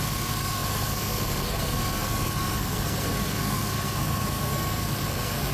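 Beef patties sizzling on a hot flat-top griddle, over a steady machine hum with a thin constant whine.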